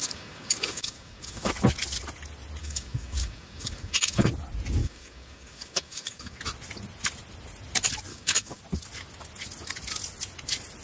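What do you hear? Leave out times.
Torque wrench ratcheting in short runs of light, irregular clicks as the oil cooler's T30 bolts are tightened to 12 Nm.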